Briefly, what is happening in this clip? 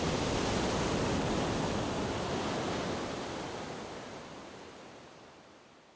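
Ocean surf rushing.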